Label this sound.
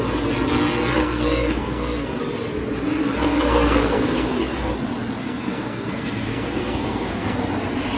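race car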